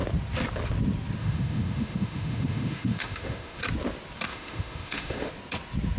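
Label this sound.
chopping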